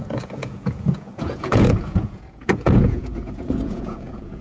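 Several heavy low thumps and knocks over a steady low rumble. The loudest come about a quarter second, one and a half and two and a half seconds in.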